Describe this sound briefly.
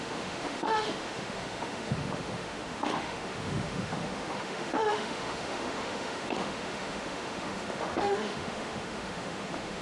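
Tennis ball hit back and forth in a long baseline rally on a hardcourt.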